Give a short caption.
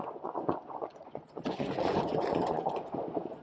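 Full-suspension e-bike ridden fast on a dirt trail.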